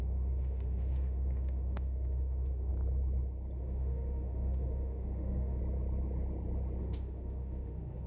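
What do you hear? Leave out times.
Skoda Octavia 1.9 TDI four-cylinder turbodiesel idling steadily at about 1000 rpm just after a cold start at −7 °C, heard from inside the cabin: a steady low diesel rumble that slowly gets a little quieter.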